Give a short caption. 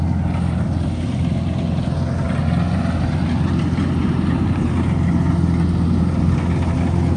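Rice combine harvester running close by, its diesel engine giving a steady low drone as the header cuts through the rice.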